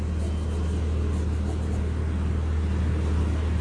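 A steady low hum under a faint even hiss.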